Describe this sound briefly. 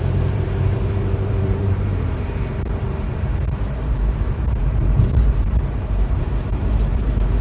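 Steady low rumble of a car driving slowly through city streets, heard from inside: engine hum and tyre noise on asphalt.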